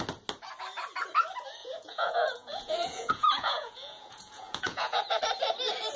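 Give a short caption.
Several people laughing, with children's giggling among it, in pulsing bursts.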